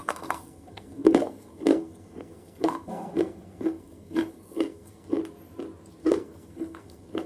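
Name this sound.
chewing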